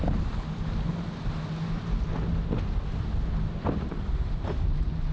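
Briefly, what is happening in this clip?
Strong wind buffeting the microphone over a boat engine's steady drone, with a few short sharp knocks or splashes of water.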